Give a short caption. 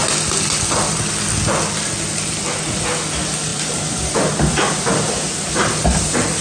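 Chopped onions and tomatoes sizzling steadily in coconut oil in a nonstick wok, with a wooden spatula now and then scraping and tapping against the pan in short clicks.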